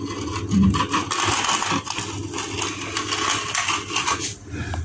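Notched steel trowel scraping through wet thinset mortar spread on a ceiling: a rough scraping that swells and fades with each stroke, with a dull thump about a second in.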